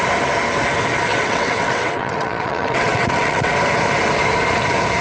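Air hissing steadily out of a punctured tubeless road-bike tyre, with two short knocks a little past halfway.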